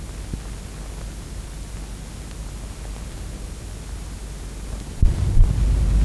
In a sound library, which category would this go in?
Sound effects > Other